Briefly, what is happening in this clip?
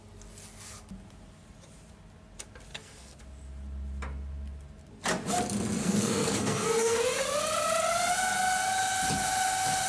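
Automatic strapping machine's motor starting up.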